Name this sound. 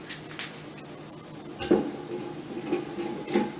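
power drill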